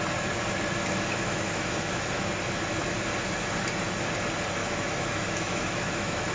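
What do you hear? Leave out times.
Samosas deep-frying in hot oil: a steady sizzle of bubbling oil, with a few faint ticks.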